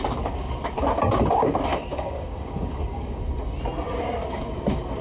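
Inside a double-decker bus: the steady low rumble of the bus running, with a few brief loud sounds in the first two seconds, the loudest about one and a half seconds in, and a short sharp knock near the end.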